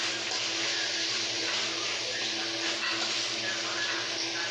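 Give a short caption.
Chopped meat frying in a small wok: a steady sizzle, with a spatula scraping and knocking against the pan as the meat is stirred.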